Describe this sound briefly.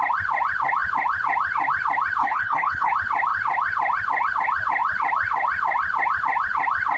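Australian police car siren in a fast yelp.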